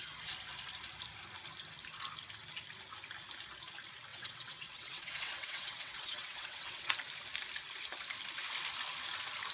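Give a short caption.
Coated chicken pieces deep-frying in hot oil in a kadhai.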